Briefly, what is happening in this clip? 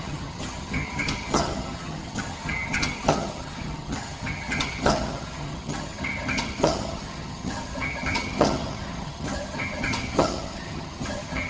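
Automatic tea-bag packing machine running.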